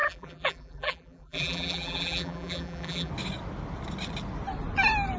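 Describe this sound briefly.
Domestic cats meowing: several separate meows from different cats, some drawn out and wavering up and down in pitch.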